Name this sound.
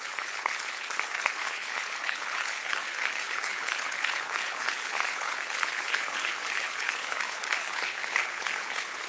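applause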